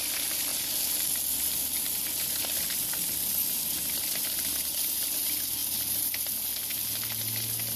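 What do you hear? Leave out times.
Stone-slinger truck's conveyor throwing gravel in a steady rushing stream, with the truck's engine running underneath.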